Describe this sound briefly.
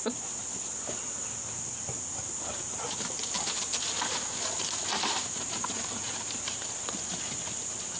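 Insects such as crickets droning steadily in the grass, with scattered short knocks and rustles.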